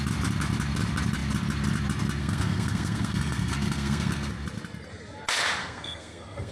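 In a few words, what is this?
fire pump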